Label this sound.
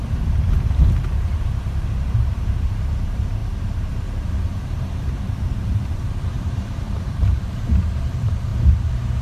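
car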